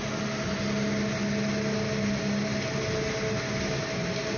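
FDM 3D printer mid-print: its stepper motors hum in short tones that change and break off as the print head moves, over a steady fan whir and hiss.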